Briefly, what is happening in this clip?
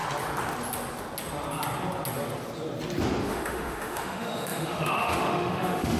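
Celluloid-type table tennis balls clicking off bats and the table in rallies, a quick run of short knocks, over indistinct voices talking in a large hall.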